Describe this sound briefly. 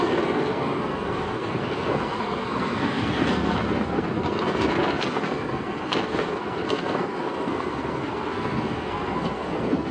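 Motorcycle being ridden on a rough track.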